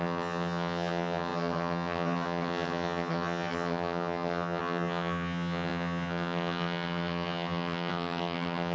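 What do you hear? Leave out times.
Many big-car banger racers' engines revving at once, their pitches rising and falling over each other.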